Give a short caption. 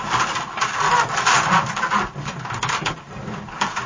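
Split willow strips and willow stakes rustling and creaking under the fingers as a basket is woven by hand, with irregular scratching and a few sharp clicks.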